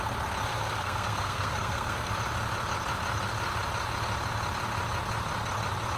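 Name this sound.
diesel engine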